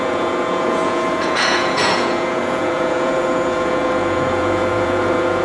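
CNC induction hardening machine running with a steady hum made of several fixed tones. Two sharp knocks about half a second apart come about one and a half seconds in, and a deeper low hum joins about two-thirds of the way through.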